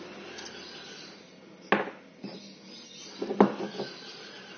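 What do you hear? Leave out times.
Small metal fishing-reel parts and tools clicking and clattering on a hard work surface during disassembly: a couple of sharp clicks.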